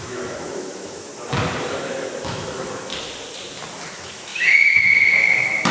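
Volleyball referee's whistle blown once, a steady high-pitched blast of a bit over a second, starting about two-thirds of the way in. Right after it comes a loud thud that rings on in the hall. A few softer thuds come earlier.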